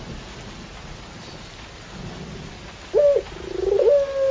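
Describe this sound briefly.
Steady rain hiss throughout.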